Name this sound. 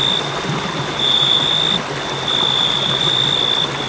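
insect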